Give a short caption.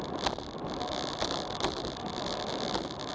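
Wind rushing over an SJCAM SJ4000 action camera's microphone on a road bike descending at about 30–38 km/h, mixed with the hum of tyres on asphalt. A loud, steady rush with no break.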